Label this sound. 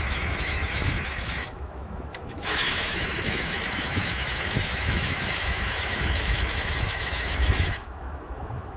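cordless ratchet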